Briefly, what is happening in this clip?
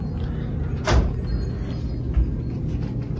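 Phone handling and movement noise while walking through a house: clothing rustle and a steady low rumble.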